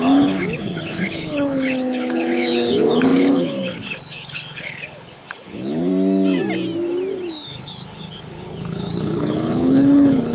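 Spotted hyenas calling at a lion: a series of drawn-out groans and lows, several overlapping, some arching up and down in pitch, with longer held low tones near the end. Birds chirp throughout in the background.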